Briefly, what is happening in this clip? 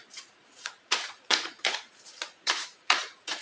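A tarot deck being shuffled by hand, small packets of cards slid from one hand onto the other.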